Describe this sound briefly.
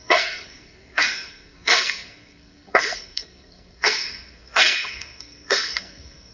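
Chopping wood with a blade.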